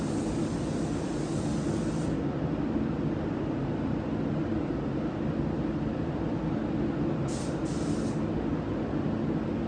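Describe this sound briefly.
Paint spray gun hissing in bursts as the first coat goes onto an MGB body.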